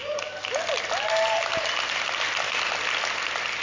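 Large audience applauding, the clapping swelling over the first second and easing toward the end, with a few short pitched calls from the crowd in the first two seconds.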